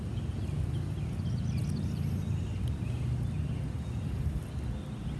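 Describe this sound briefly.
Outdoor background noise: a steady low rumble.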